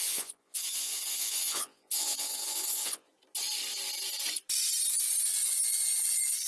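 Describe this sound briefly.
Small angle grinder with a cut-off disc cutting through a steel roller chain: a high-pitched whine and grinding hiss, with the motor's pitch dipping and recovering as the disc bites.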